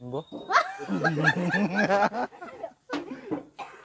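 Loud laughter: a quick run of repeated bursts starting about a second in and lasting about a second and a half, amid conversation.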